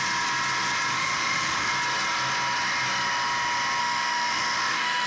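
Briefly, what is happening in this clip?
An 18.5 kW Tesla-type disc sand pump and its electric motor running steadily under load while pumping a sand-water slurry: a loud, even mechanical whine made of several steady tones.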